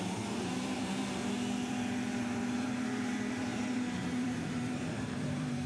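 Engines of several six-wheel amphibious ATVs racing on a dirt track, running steadily at held high revs with little change in pitch.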